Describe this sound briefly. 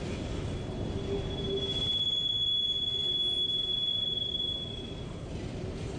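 Empty steel coal hopper cars rolling past, wheels running steadily on the rails. Steel wheels squeal on the curve several times in a lower pitch.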